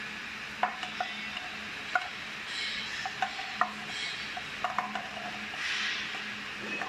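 Light paper cups knocking and rattling in short irregular taps on a perforated metal raised-floor panel as underfloor cooling fans blow air up through it. The fans' steady low hum runs underneath.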